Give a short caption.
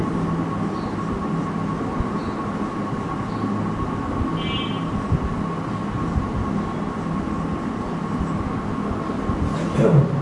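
A marker writing on a whiteboard, with a few faint strokes and squeaks, over a steady droning background noise that carries a constant high whine.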